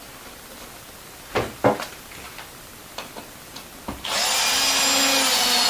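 Cordless drill driving a wood screw into soft wood without a pilot hole, starting about four seconds in and running steadily, its motor pitch slowly dropping as the screw goes in. Before it, a couple of light knocks as the bar is set in place.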